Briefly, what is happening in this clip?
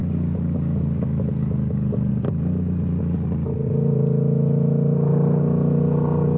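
Yamaha R7's parallel-twin engine running through a Toce full-system exhaust while being ridden, its note rising and falling with the throttle.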